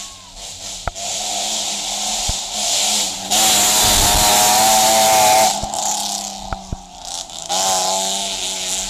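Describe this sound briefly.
Rally cars passing at speed, engines revving hard, the pitch rising and falling through the gears.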